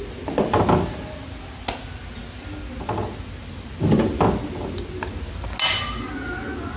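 A fork knocking and scraping in an aluminium pot as boiled eggplant and chillies are lifted out: soft handling sounds, a small click about one and a half seconds in, and one sharp metallic clink with a short ring near the end.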